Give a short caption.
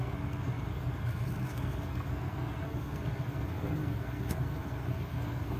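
A pot of vegetable soup at a rolling boil, with faint bubbling pops and ticks over a steady low hum from the stove.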